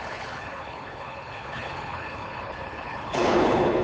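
Rotary charcoal carbonization furnace and its screw-conveyor drive motors running: a steady mechanical hum with faint steady tones. It gets suddenly louder a little over three seconds in.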